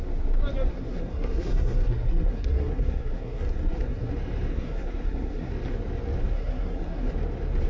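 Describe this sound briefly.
A car driving, heard from inside the cabin: a steady engine and tyre rumble, with a few brief louder bumps along the way.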